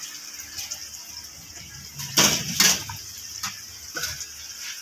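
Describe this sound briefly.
Hot oil sizzling steadily in a small pan of frying samosas.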